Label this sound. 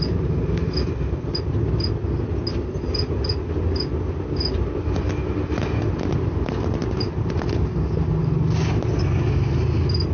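cricket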